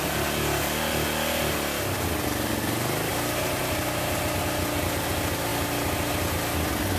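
1990 Suzuki VX800's V-twin engine, warmed up, running with the throttle held open and its note shifting about one and a half seconds in. It is spitting and running unevenly, the bog that the owner hopes new spark plugs might fix.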